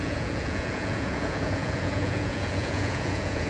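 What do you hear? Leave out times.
Unit autorack freight train rolling past: a steady, loud noise of steel wheels running on the rails, with some clickety-clack.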